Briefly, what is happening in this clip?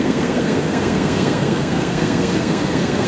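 Freight cars (covered hoppers and boxcars) rolling past on steel wheels: a steady, unbroken rolling noise of wheels on rail that holds the same level throughout.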